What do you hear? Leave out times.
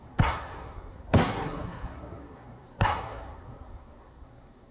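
Aerial firework shells bursting overhead: about eight sharp bangs at uneven intervals, each trailing off in a long echoing rumble.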